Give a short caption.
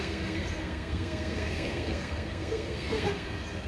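A train rolling past close by: a steady loud rumble of wheels on rail, with repeated clacks as the wheels cross rail joints.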